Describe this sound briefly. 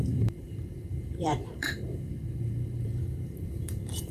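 A person eating a forkful of cellophane noodles, with soft chewing and slurping and a few faint clicks.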